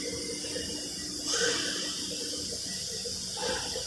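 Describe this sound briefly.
Metal-workshop machinery running.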